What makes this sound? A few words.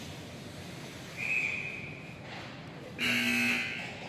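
whistle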